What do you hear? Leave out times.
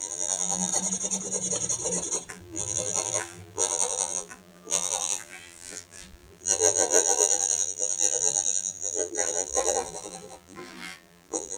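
Pencil shading on paper.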